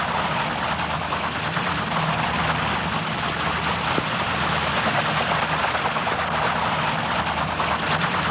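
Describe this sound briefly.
Fairey Rotodyne compound helicopter hovering with a slung load: a steady roar with a slow, regular low throb underneath.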